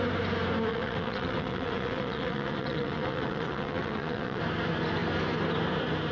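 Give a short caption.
Honey bees buzzing at a wooden hive entrance: a steady, continuous hum of many wings.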